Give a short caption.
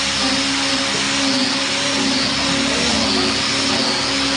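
Corded electric power tool running steadily: a motor whine over a whirring rush.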